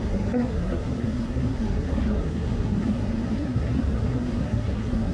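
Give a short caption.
Car driving along a rough grassy field track, heard from inside the cabin.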